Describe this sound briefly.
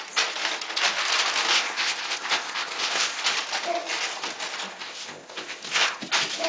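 Brown kraft paper crinkling and rustling irregularly as 8-week-old mastiff puppies play on it and tug at it.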